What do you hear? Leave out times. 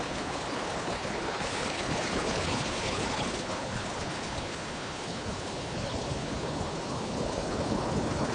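Surf from a rough, stormy sea washing up over sand at the water's edge: a steady rushing of breaking waves and foam that swells and eases as each wave comes in.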